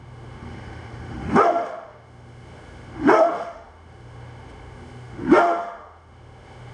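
Brindle pit bull barking three times, single deep barks about two seconds apart: guard barking at something outside the window.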